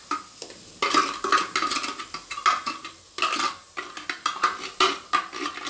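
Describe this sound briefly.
A small spoon scraping and clinking inside an opened sardine tin, emptying the fish into a cooking pot, in an irregular run of short scrapes and knocks.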